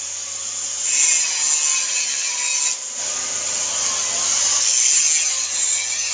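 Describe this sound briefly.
Stick (SMAW) welding arc crackling as a capping pass is run around a 10-inch carbon steel pipe joint, over a steady hum.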